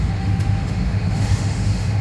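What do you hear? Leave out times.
Steady low drone inside a parked Boeing 787-9 airliner's cabin.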